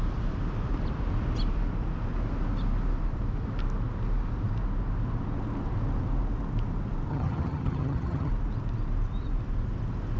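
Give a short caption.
A steady low rumble of city traffic.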